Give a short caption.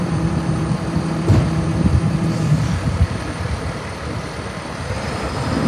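Rear-loader garbage truck running with its engine and hydraulics at a steady pitch while the cart tipper and packer work.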